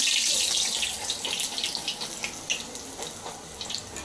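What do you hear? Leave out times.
Puri deep-frying in hot oil in a kadai.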